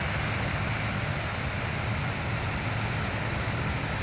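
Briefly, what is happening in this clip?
Floodwater rushing steadily through a dam's spillway gates, opened about two feet, and churning in the turbulent tailwater below: a continuous, even rushing with a deep rumble beneath it.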